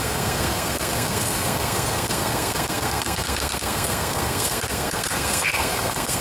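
Thin cord being drawn tight around a wooden post, creaking in two quick runs of sharp clicks, the first about three seconds in and the second about five seconds in, followed by a brief squeak.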